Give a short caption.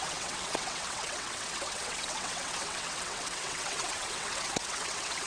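Creek water running steadily, a continuous rushing noise.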